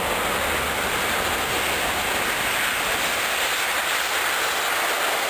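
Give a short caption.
Jet engines of a formation of military jets departing.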